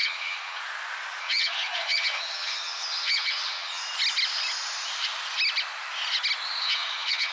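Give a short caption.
White-breasted nuthatch calling over and over.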